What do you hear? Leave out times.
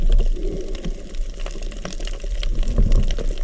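Underwater reef ambience picked up by a camera at night: a steady crackling hiss full of fine clicks, with several low rushes of water moving past the housing.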